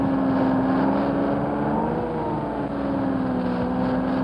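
Old tractor-based front-end loader's engine running steadily, with a slight waver in pitch about halfway through as it works the loaded bucket.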